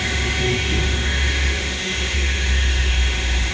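Hirobo Sceadu radio-controlled helicopter in flight: a steady, even whine from its rotor head and drive, with a low rumble underneath that swells and fades.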